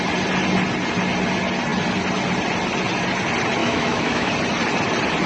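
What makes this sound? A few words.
engine room machinery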